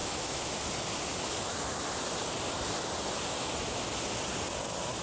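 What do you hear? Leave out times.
Waterfall crashing down a rock face close by: a loud, steady rush of falling water.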